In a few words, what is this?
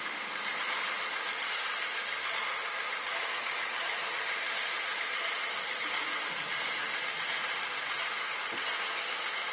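percussion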